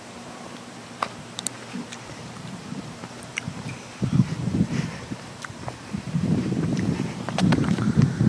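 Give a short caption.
Wind buffeting a phone's microphone.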